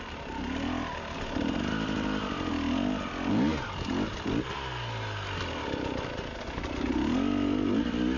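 Enduro motorcycle engine running at low speed, revving up and down in quick blips about three and a half to four and a half seconds in and again near the end.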